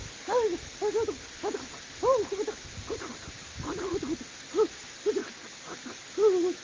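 A woman's short wordless 'hoo' sounds, repeated irregularly two or three times a second, each rising and falling in pitch. They are shivering whimpers from the cold, soaking wet just after an ice-water plunge.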